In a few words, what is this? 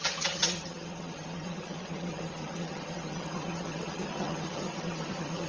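stirring utensil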